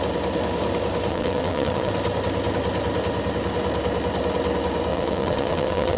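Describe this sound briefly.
Singer C5655 computerized sewing machine running steadily, sewing a zigzag stitch.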